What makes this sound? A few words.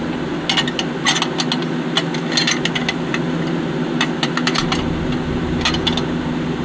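toy van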